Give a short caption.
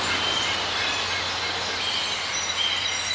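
Birds chirping over a steady hiss of outdoor ambience.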